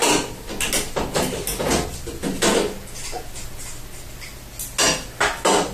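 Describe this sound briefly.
Irregular clicks, knocks and scrapes of metal tools working the tumble dryer's dented sheet-metal top as it is being straightened.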